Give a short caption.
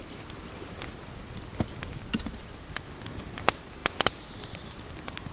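Twig fire crackling in a small wood-burning stove (Warmbond BondStove Mini): irregular sharp pops and clicks over a faint hiss.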